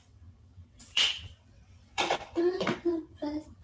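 A single sharp click about a second in, followed by a woman's voice making a few short held notes.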